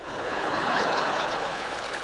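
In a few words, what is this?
applause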